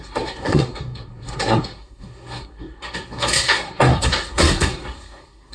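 A lid being fitted over a bread tin: a series of separate knocks and clunks, the loudest two about four seconds in.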